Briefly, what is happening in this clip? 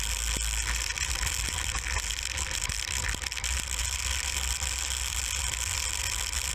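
Small go-kart engine running steadily as the kart is driven over snow, heard from the driver's helmet.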